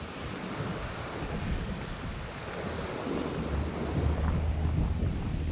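Wind buffeting the microphone over the rush and splash of water along the hull of an RM 890 sailing yacht moving fast under sail. The low wind rumble grows heavier a little past halfway.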